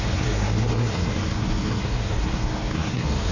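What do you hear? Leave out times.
Busy city street traffic: motorcycles and cars passing steadily through an intersection.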